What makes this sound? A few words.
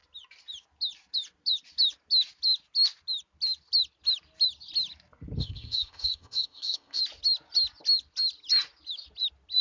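duckling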